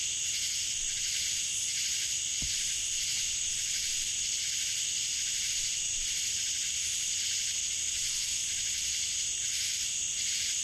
Forest at Night Ambience
A Tascam DR-40X was used. Enjoy!